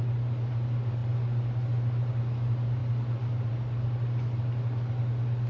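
A steady low hum that holds at one level throughout.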